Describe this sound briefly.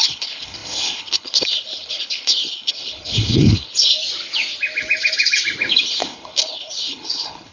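Birds chirping and calling throughout, with a short call repeated at a steady pace.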